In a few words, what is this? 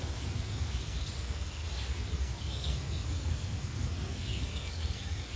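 waterfall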